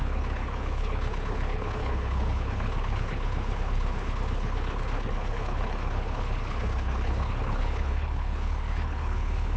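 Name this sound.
tractor engine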